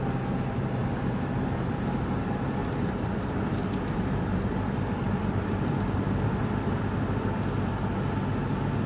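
Ford 7.3-litre Power Stroke V8 turbo-diesel running steadily under way at highway speed on a diesel and CNG mix, an even engine drone with road noise, heard from inside the cab.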